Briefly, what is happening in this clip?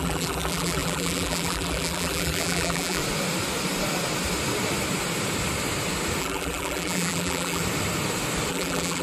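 Steady rush of two small waterfalls spilling beneath a stone arch bridge.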